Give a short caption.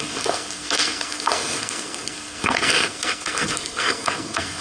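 Packing handling noise as a Sony VPL-EX1 projector is lifted out of its bubble wrap and cardboard box.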